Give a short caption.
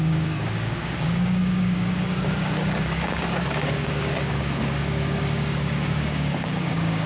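Jeep Gladiator Rubicon's engine running at low revs, its pitch rising and falling as the truck crawls over snow-covered boulders, with occasional knocks of the tyres and chassis on rock.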